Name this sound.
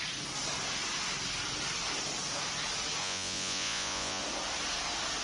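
pressure washer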